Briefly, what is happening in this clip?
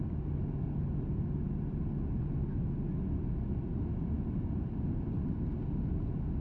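Steady cabin noise inside a Boeing 737-800 on the ground: its CFM56-7B turbofans at idle thrust during taxi, a steady hum over a low rumble.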